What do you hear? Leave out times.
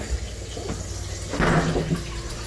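Scattered knocks and clatter of kitchen items being handled.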